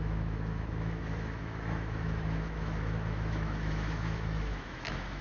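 Outboard motor of a wooden river boat running at a steady low hum, with water rushing along the hull and past the rapids. The engine hum drops out briefly near the end, followed by a single sharp click.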